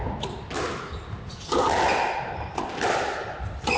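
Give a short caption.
A squash rally: the ball cracks off the rackets and thuds against the court walls again and again, echoing in the enclosed court, with short high squeaks from the players' shoes on the floor.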